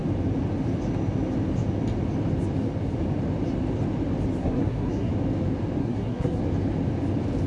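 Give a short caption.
Steady cabin noise inside an Airbus A320 descending on approach: an even rush of airflow and engine rumble, unchanging throughout and heaviest in the low range.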